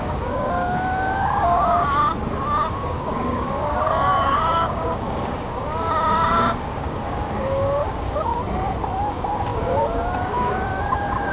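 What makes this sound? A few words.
chicken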